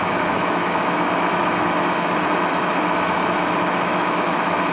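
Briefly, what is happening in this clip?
Caterpillar RT80 telehandler's engine running steadily while the boom is raised and telescoped out, with a thin high tone over the engine note.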